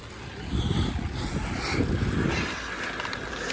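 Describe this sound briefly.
Wind buffeting the microphone of a camera on a moving bicycle.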